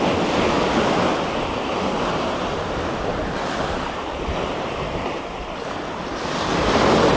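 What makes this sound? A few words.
ocean waves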